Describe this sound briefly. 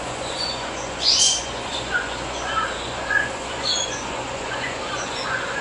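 A bird chirping.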